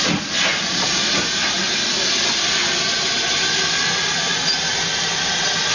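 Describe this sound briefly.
Steam locomotive sounds: a steady, loud hiss of steam.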